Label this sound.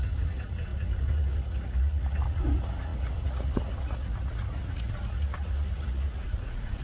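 vehicle engine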